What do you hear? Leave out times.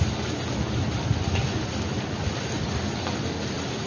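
Pork belly strips sizzling on an electric grill plate: a steady hiss with a few faint pops and crackles.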